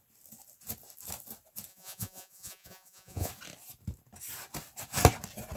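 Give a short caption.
Scissors slitting the packing tape on a cardboard shipping box.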